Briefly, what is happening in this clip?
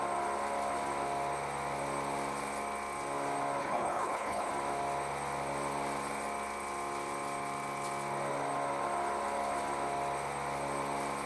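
A 125 mm Seco 335.25 disc milling cutter machining a half side-and-face slot in C45 steel: a steady whir of many tones with a low throb that comes and goes.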